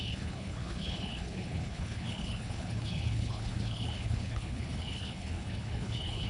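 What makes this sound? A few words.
bird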